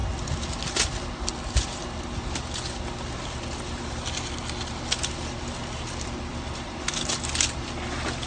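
Sweet potato vines being cut back with hand pruning shears and pulled through the leaves: a scattering of faint snips and leaf rustles over a low, steady background rumble.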